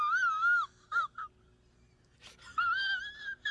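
A high-pitched, wavering, whimper-like whine that lasts about a second, followed by two short squeaks. After a pause of about a second a second, shorter wavering whine comes, then a final squeak.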